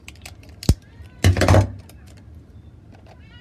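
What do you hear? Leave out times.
Sellotape and paper being handled while taping down a paper lantern's base.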